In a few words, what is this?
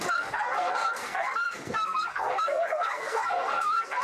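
dog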